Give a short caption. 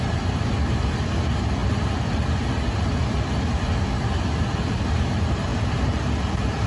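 Steady low road and tyre rumble heard inside a moving car.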